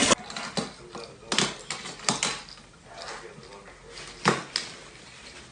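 Water running from a bathtub tap, cut off abruptly less than half a second in, followed by scattered light taps and knocks as a white cockatoo hops and flaps on a glass-topped table, with a louder knock near the middle.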